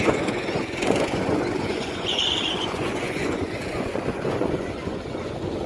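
Go-kart engines running as karts lap the track.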